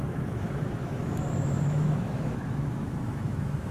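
Road traffic passing: a steady rumble with an engine hum that swells in the middle, and a short high tone a little over a second in.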